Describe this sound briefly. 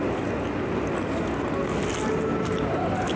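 Rice being mixed and squished by hand on a stainless steel plate, with frequent sharp clicks and scrapes of fingers against the metal.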